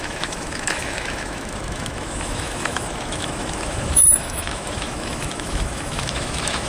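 Electric bike rolling slowly over a gravel path: a steady crunch and rush of tyres on loose gravel, with wind rumbling on the microphone. There is a louder low thump about four seconds in.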